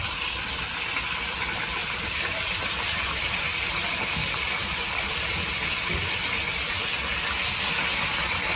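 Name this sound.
frying food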